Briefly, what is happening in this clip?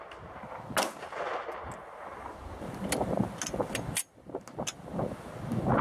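A .45 ACP pistol firing handloaded rounds.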